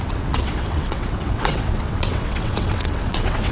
Parco della Rimembranza, Trieste, Italy - almost midnight, castro
6 September 2013